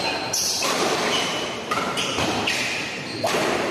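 Badminton rally: rackets striking the shuttlecock in several sharp hits about a second apart, over constant hall noise.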